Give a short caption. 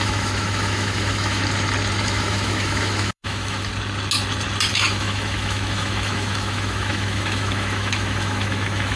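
Kitchen cooking sounds in a row: potatoes and utensils handled with scattered clicks and knocks.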